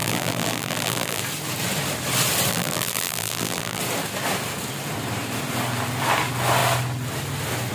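Hot oil sizzling with a steady hiss as kerupuk crackers fry in a large wok over a wood fire, swelling louder about two and a half and six and a half seconds in, over a steady low hum.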